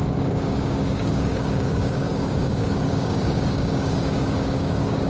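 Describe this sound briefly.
Steady low rumble with a constant low hum, no distinct events.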